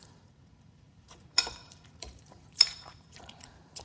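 A metal fork clinking twice against a glass mixing bowl, about a second and a half apart, each clink ringing briefly, as mashed butternut squash is mixed with ricotta and cream.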